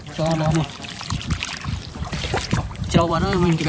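Hands moving and picking in shallow water among grass, small faint splashes and trickles, with a person's voice giving two short vocal sounds, one about half a second in and one near the end.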